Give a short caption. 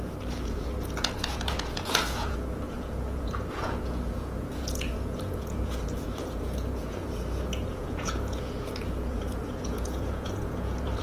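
Close-miked chewing of a White Castle slider: soft wet mouth clicks scattered through, over a steady low hum.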